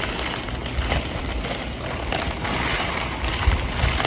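Packaging wrapping rustling and crinkling as a folded garment is handled and lifted out of a cardboard box, with a sharper crackle near the end.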